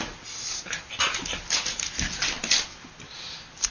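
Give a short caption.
Two dogs play-fighting on a hardwood floor: scuffling and dog sounds in irregular bursts, with short clicks and knocks scattered through.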